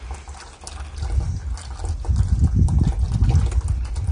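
Water trickling and splashing from a running 5 W 12 V brushless solar water pump, with irregular drips over a low rumble.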